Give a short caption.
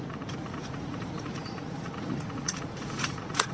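Steady outdoor background hum, like distant traffic.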